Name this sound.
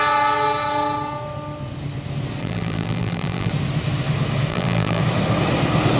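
train horn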